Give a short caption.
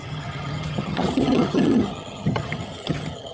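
Irregular clicks and knocks of small tools and the work being handled during repair work on a phone circuit board.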